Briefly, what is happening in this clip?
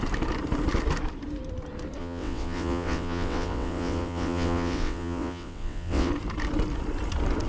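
Mountain bike riding down a dirt singletrack: the rear freehub buzzes steadily while coasting, over tyre noise on dirt and wind on the microphone.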